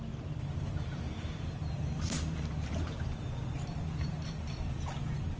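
A single short, sharp blowgun shot about two and a half seconds in, over a steady low hum.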